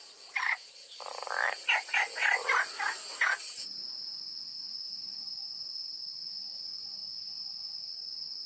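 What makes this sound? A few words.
frog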